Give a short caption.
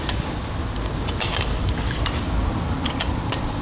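A few sharp small clicks and taps as a rear wheel is fitted onto the axle of a 1/32 scale slot car and worked with a small hex driver.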